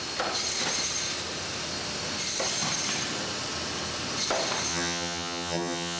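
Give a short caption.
Automatic band-saw line for frozen blocks running in a repeating cycle.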